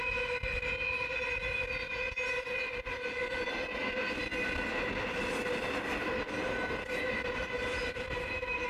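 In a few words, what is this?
freight train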